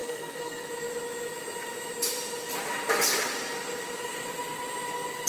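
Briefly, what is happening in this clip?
Chocolate-coated wafer feeding and packing line running.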